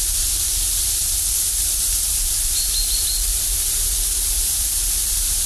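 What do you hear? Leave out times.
Outdoor woodland ambience: a steady high hiss over a low rumble, with short high chirps from small birds scattered throughout.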